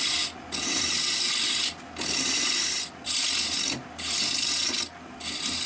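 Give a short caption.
Turning tool cutting a spinning red oak blank on a wood lathe: a run of short cuts broken by brief pauses as the tool comes off the wood.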